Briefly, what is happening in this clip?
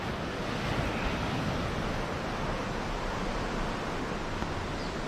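Steady wash of sea surf with some wind.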